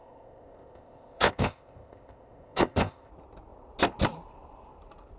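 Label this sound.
nail gun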